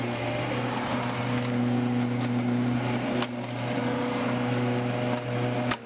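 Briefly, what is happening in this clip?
Bosch Rotak 32 corded electric rotary lawnmower running under load as it cuts grass and weeds: a steady motor hum with the blade hissing through the grass.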